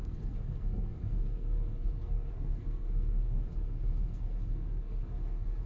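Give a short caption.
Car driving on a rough dirt road, heard from inside the cabin: a steady low rumble of tyres and engine, with a few light ticks.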